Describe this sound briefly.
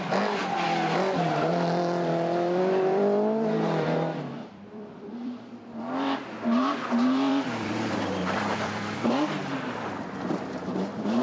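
Rallycross car engines at full throttle, loud.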